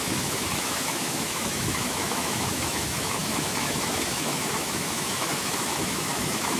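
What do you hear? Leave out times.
Waterfall plunging onto rocks and into a pool: a steady, even rush of falling water.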